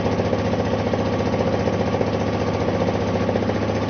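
A motorboat's engine running steadily while under way, with a fast, even chugging pulse.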